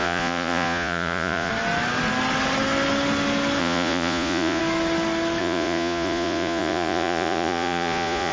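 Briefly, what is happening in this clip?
Electric motor and propeller of a Bixler 3 RC plane in flight, with wind rushing past the camera under the wing.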